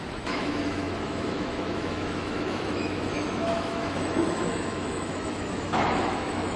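Factory noise from a robotic car-body welding line: a steady machine hum and rumble, with short hissing bursts at the very start and again about five and a half seconds in.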